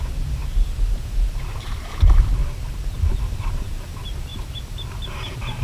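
Handling noise in a plastic fishing kayak as an angler plays a fish and readies a landing net: rubbing and a sharper knock a little over one and a half seconds in, over low wind rumble on the microphone. In the second half a bird gives a fast, even run of short high chips, about four a second.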